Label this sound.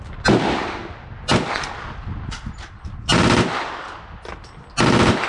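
gun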